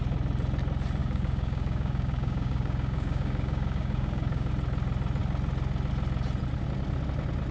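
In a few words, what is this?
tractor engine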